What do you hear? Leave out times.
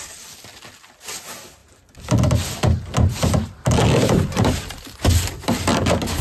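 Handwork on a wooden birdhouse: scattered short scrapes, rustles and knocks as gaps in it are caulked with jute.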